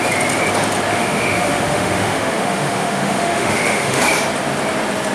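Cabin ride noise inside a Scania K230UB Euro IV bus on the move: the diesel engine runs under a steady hiss of tyres on a wet road. Brief high squeaks come and go, and there is a short louder jolt-like noise about three and a half seconds in.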